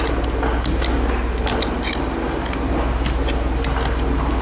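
Metal parts of a torque hub final drive clicking and clinking as a hand works a piece loose inside the hub, with a sharper click and a brief metallic ring near the end, over a low steady hum.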